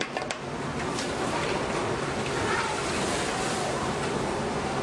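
Cut crab pieces tipped from a metal colander into a large kettle of boiling broth, splashing into the bubbling liquid, over the steady noise of the boil. A few sharp clicks come within the first half second.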